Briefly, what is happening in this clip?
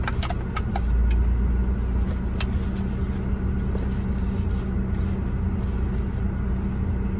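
Steady low hum of a car idling, heard from inside the cabin, with a few light clicks and scrapes of a wooden fork against a foil food tray.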